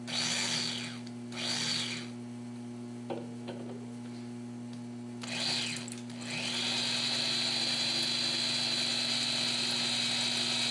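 Corded electric hand drill turning a 3/16-inch Würth black-and-gold bit into the side of a hardened grade 8 steel bolt with no pilot hole. It starts with a few short, slow bursts to get the bit seated without slipping, then from about six and a half seconds in runs steadily with a high whine.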